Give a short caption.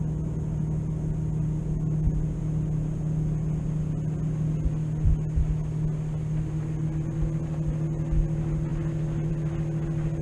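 Small electric motor driving a fishing kayak.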